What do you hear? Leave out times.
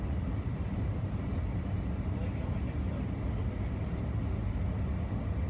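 Airliner cabin noise on final approach: a steady rumble of engines and airflow.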